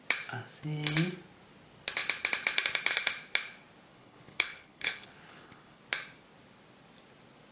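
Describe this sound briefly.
Caulking gun pushing silicone out of its cartridge nozzle onto a wooden board, worked in repeated squeezes.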